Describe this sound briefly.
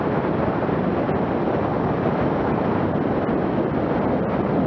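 Steady, loud rushing noise of wind on the microphone.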